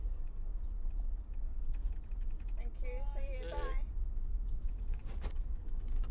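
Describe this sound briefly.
Deep, steady road and engine rumble inside a moving camper van's cab.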